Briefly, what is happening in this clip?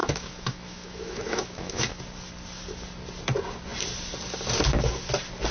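Scissors cutting packing tape on a cardboard shipping box: scattered small snips and clicks.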